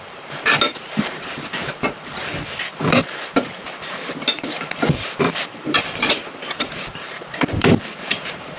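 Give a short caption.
Small metal parts and hand tools being handled on a wooden workbench while an electric motor is reassembled: irregular clinks, taps and knocks with rustling.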